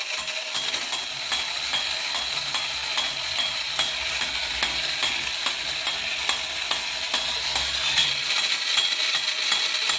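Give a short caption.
Vintage Horikawa tin-plate toy fire engine, powered by two C batteries, running. Its small electric motor whirs while the gears click rapidly and steadily as the toy drives and swings its ladder.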